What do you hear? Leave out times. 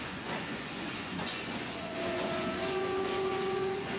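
Pakistan Railways express passenger coaches rolling past on the station track, the wheels clicking irregularly over rail joints over a steady rumble.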